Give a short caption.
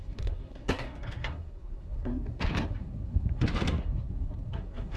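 Sheet-metal engine-hood access door on an EMD SW9 switcher locomotive being unlatched and swung open: a string of irregular metallic clanks and rattles, some ringing briefly.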